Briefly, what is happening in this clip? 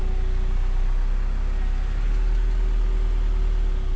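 Car running at low speed, heard from inside the closed cabin: a steady engine hum over a deep, constant rumble.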